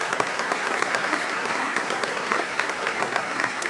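Audience applauding, many hands clapping in a steady patter that eases slightly near the end.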